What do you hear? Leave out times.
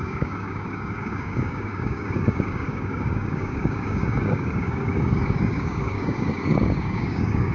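Rice combine harvester running steadily as it drives through the paddy cutting and threshing rice: a continuous engine and machinery hum with light ticking.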